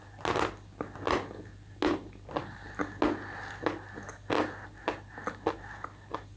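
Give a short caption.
Crunching and chewing of a dry slab of white edible clay, close to the microphone.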